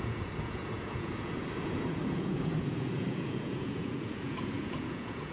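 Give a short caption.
Freight train of Smmnps/Smmps stanchion flat wagons rolling past at speed: steady clatter and rolling of steel wheels on the rails, swelling and easing a little as the wagons go by.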